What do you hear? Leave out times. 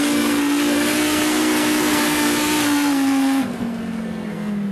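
Race car engine heard from inside the cabin, its pitch climbing and falling repeatedly with sharp dips as the driver shifts and lifts off the throttle, over long stretches of tyre and wind hiss.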